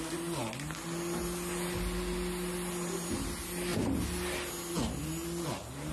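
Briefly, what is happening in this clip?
Small DC motor spinning a red tip against a gritty surface, running with a steady hum.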